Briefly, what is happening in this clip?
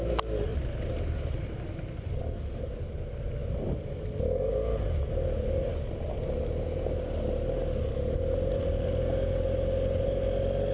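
BMW 798 cc parallel-twin adventure motorcycle engine running under way on a gravel track, recorded from the rider's helmet with wind rumble.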